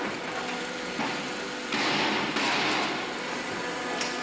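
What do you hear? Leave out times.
Die-casting machine running: a steady whine under loud hissing noise that surges several times, with scattered metallic clanks.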